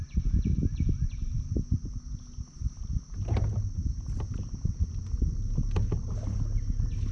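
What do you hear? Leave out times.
Wind buffeting the microphone and water slapping around a bass boat's hull, over a steady high insect drone.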